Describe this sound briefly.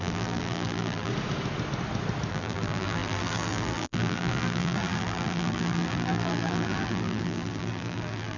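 Busy street traffic: motorcycles and cars passing close by.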